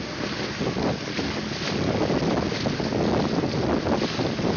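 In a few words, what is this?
wind and water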